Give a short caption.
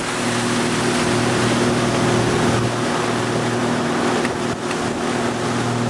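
Tow boat's engine running steadily while it pulls a wakeboarder, a constant hum under the rush and hiss of churning water from the wake.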